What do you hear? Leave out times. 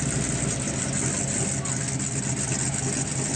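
Hot rod's engine running at low revs as the car moves off slowly.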